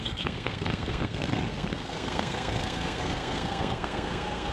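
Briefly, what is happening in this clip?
Racing kart engine heard from an onboard camera at race speed. Its pitch climbs slowly several times as it revs out down the straights, under a heavy rush of wind on the microphone.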